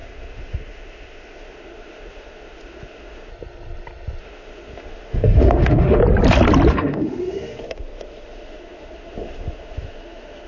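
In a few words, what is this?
scuba bubbles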